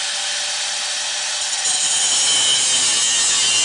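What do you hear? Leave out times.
Angle grinder cutting off the excess length of a toilet closet bolt so the bolt cap will fit. The motor whine rises as it spins up.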